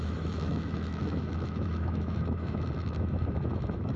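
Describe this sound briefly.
Steady drone of a vehicle engine on the move.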